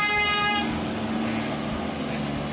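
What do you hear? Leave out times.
Heavy diesel trucks pulling up a steep grade, engines running steadily under load.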